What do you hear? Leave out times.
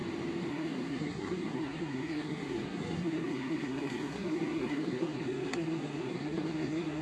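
Cabin noise inside a Boeing 747 rolling out on the runway after landing: a steady rumble of engines, airflow and wheels.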